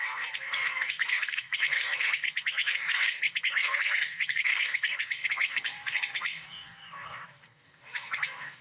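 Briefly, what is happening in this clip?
Many caged decoy quail calling at once, a dense chorus of quick, sharp repeated calls used to lure wild quail, with a short lull late on.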